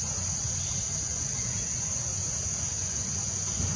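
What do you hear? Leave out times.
A steady, high-pitched chorus of insects, unbroken throughout, over a low steady rumble.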